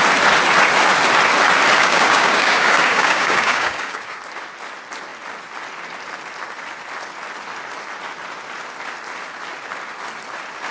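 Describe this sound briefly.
Audience applauding.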